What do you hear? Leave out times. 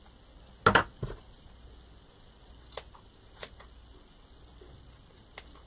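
Scissors snipping excess fabric off a small glued craft piece: a sharp double snip.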